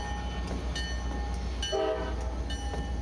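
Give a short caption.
CSX freight train's diesel locomotive sounding its air horn for a grade crossing: a series of long and short blasts, each a chord of several notes, over the low rumble of the engine and wheels.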